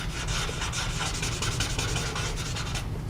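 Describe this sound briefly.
Paper blending stump rubbing faintly over graphite on sketch paper, a soft continuous scratchy rubbing.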